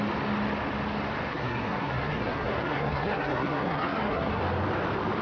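2-8-2 steam locomotive working along the track: a steady, noisy rumble and hiss with a low hum underneath, with no distinct exhaust beat.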